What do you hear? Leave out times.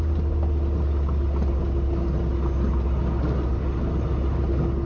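Steady low vehicle rumble of engine and running noise, with a few faint clicks over it.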